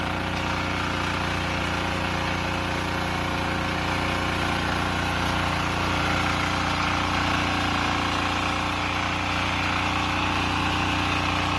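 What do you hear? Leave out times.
Power weeder's single-cylinder air-cooled diesel engine running steadily under load as its rotary tines till the soil.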